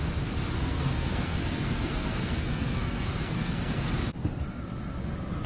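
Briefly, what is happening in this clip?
Attic air handler's blower running, a steady rush of air with a low rumble.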